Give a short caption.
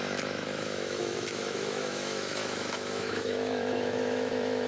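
Honda RS150R motorcycle's single-cylinder engine running.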